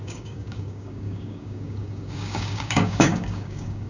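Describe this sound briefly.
A steel spoon stirring thick batter in a stainless-steel bowl, knocking and clinking against the metal sides at irregular moments.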